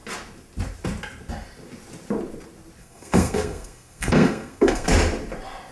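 A door being opened and footsteps on a wooden floor: a run of separate knocks and thuds, heaviest around the middle.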